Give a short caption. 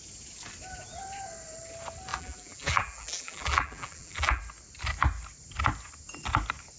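Steady high-pitched insect chorus, with sharp knocks in two runs.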